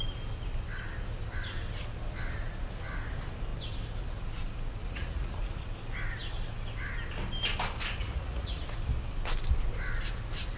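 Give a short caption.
Birds calling repeatedly in short notes, in little runs of several, over a steady low rumble with a few soft low thumps.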